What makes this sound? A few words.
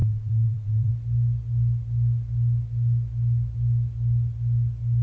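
hum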